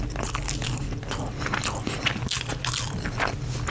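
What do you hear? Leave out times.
Close-miked chewing and biting of a mouthful of chicken fajitas and rice: many short, irregular clicks over a low steady hum.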